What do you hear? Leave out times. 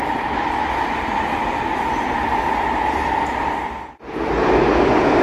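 Cologne Stadtbahn light-rail train running in an underground station.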